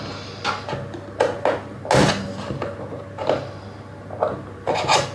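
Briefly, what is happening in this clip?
Plastic rubbing and scattered small clicks as fingers try to pry the small cleaning brush out of its clip inside a Roborock S6 MaxV robot vacuum. The brush stays stuck.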